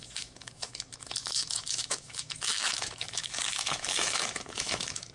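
A baseball card pack's wrapper being torn open and crinkled by hand: a run of crackly rustles, loudest about two and a half seconds in.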